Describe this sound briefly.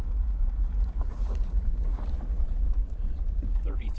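A vehicle driving slowly on a gravel road, heard from inside: a steady low rumble of engine and tyres.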